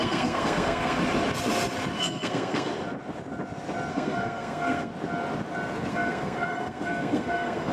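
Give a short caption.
JR Kyushu 817 series electric train rolling slowly past over a level crossing, its wheels clattering over the rail joints.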